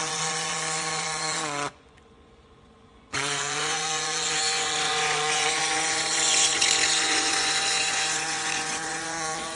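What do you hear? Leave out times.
Pneumatic reciprocating air saw cutting away the outer part of a badly rusted brake dust shield, with the steady hiss of its air exhaust.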